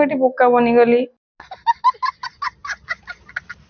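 After a woman's words in the first second, a child's high-pitched laughter in rapid short bursts, about four or five a second, to the end.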